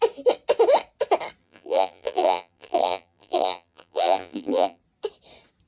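A toddler laughing in a long run of short, high-pitched giggles, about a dozen bursts over five seconds.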